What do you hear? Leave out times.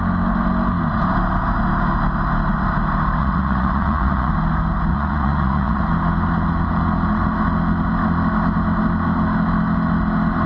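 Ducati 848's L-twin engine running steadily under way, heard from a GoPro mounted on the bike, with wind rush.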